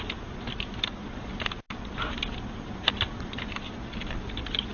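Computer keyboard keys clicking in quick, irregular runs of typing. The sound cuts out completely for a moment about two seconds in.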